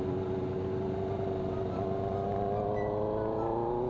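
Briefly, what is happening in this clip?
Sport motorcycle with a loud aftermarket exhaust.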